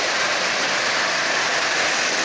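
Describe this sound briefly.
Marx 666 toy steam locomotive running on three-rail tinplate track: a steady whirring rumble of its electric motor and wheels.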